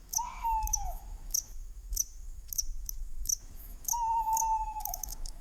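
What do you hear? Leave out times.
Small birds chirping and singing over a low rumble. After a break comes a high insect-like chirping repeated at a steady pace.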